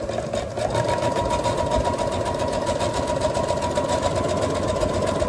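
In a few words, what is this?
sewing machine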